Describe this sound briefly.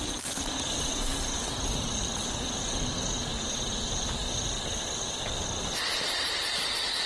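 Crickets chirping steadily and faintly.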